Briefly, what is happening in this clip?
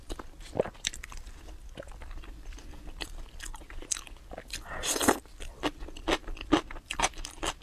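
Close-miked eating: a person biting into and chewing large glazed sausages, with irregular crunchy bites and sharp crackles and wet chewing between them.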